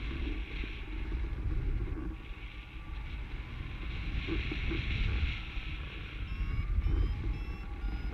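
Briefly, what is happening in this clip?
Wind buffeting the microphone of a paraglider in flight: a heavy, uneven rumble that swells in gusts, with a hiss of airflow. Faint short beeps of the flight variometer sound through it.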